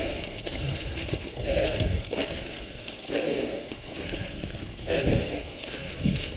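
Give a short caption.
Mountain bike rolling over a rough, stony dirt trail: tyres crunching on loose gravel.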